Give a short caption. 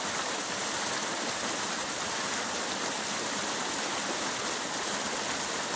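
Small stream rushing and splashing over rocks in a shallow cascade, a steady sound of white water.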